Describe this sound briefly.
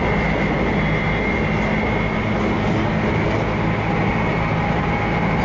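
JR Kyushu 811 series electric train running, heard inside motor car MoHa 811-10: steady rail and running noise under a high whine that climbs slowly in pitch.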